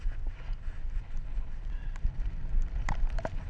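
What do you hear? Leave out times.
Mountain bike riding fast downhill over a rough, rocky trail: a low rumble of wind buffeting the microphone.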